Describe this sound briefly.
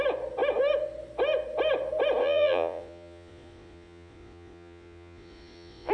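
Barred owl hooting.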